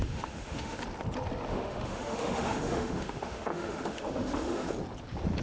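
Commencal mountain bike descending a rocky gravel trail: wind rushing over the camera microphone and tyres rolling over loose stones, with frequent small clicks and knocks from stones and the bike rattling.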